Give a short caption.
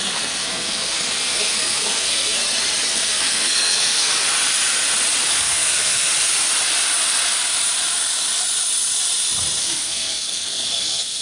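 Steam locomotive letting off steam.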